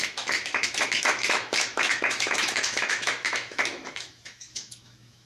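Audience clapping at the end of a spoken-word poem. The applause dies away about four seconds in, with a few last scattered claps.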